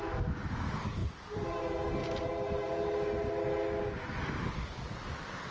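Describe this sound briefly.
Diesel locomotive's multi-tone air horn sounding for a grade crossing as it approaches.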